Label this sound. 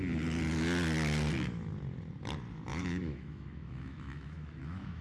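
dirt bike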